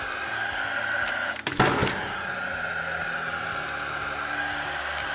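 A single sharp shot about one and a half seconds in from a Rawlplug R-SC40II gas-actuated nailer, driving a nail through a metal clip into concrete. A steady hum runs underneath.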